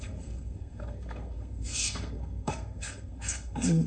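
Hand scraping crumbly butter-and-flour crust dough out of a stainless steel mixing bowl into a metal baking pan: a run of short scrapes and rubs as the clumps drop into the pan. A brief vocal sound near the end.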